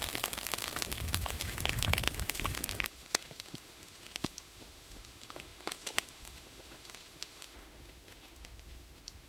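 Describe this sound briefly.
Bear meat frying in a cast-iron skillet over a campfire.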